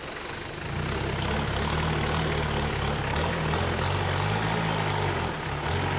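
Engine of a lifted Mitsubishi G-Wagon SUV pulling under load as it crawls through undergrowth. The low engine note swells about half a second in and rises and falls with the throttle, with a faint high whine above it.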